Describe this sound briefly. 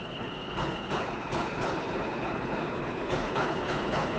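R160 subway train pulling out of the station.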